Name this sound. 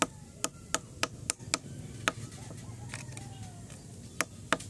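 tick crushing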